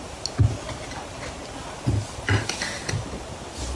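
A few faint clicks and taps of hard plastic card holders being set into stands and slid across a tabletop, the loudest tap about two and a half seconds in.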